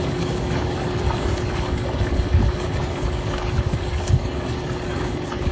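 Hot tub jets running: a steady churning of water with a constant pump hum underneath.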